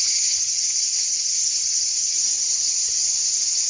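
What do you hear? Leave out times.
A steady, high-pitched insect chorus, unbroken and even in level.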